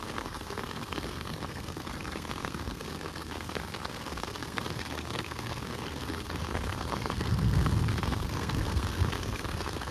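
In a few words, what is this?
fire engine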